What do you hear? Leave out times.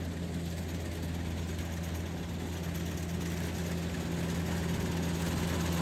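Kubota 93 combine harvester running steadily while it cuts and threshes rice: a constant low diesel engine drone under the noisy rush of the header and threshing machinery.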